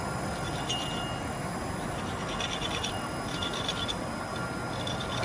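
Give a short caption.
Gantry CNC drilling-milling machine cutting a steel workpiece: a steady machine hum with a faint steady whine and uneven scraping from the tool in the metal.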